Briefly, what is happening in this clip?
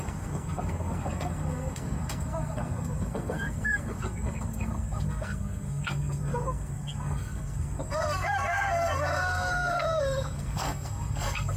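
Backyard chickens clucking.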